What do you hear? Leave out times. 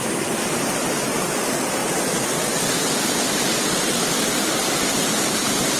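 Waterfall rushing steadily, a loud even hiss of falling water.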